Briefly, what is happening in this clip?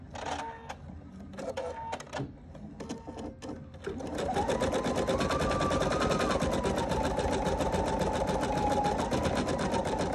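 Computerized embroidery machine: a few clicks.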